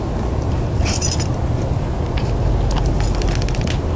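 Dogs' paws scratching and digging in dirt and dry leaf litter: a scratchy burst about a second in, scattered scrapes, and a quick run of scratches a little past three seconds.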